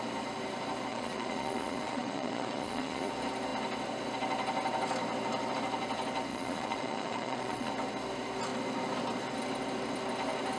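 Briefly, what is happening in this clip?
Drill press running steadily as a small number 49 drill bit is eased slowly into a threaded metal plug, drilling a small vent hole.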